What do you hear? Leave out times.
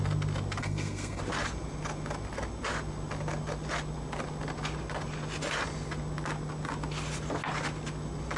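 Scissors snipping through a sheet of paper along a drawn circle: a long run of short, crisp snips with small paper rustles.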